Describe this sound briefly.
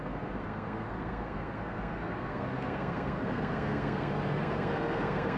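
Car driving on city roads.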